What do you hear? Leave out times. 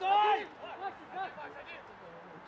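Players and coaches shouting short calls across an open football pitch during play, in separate bursts with quieter gaps, and a few sharp knocks of the ball being kicked.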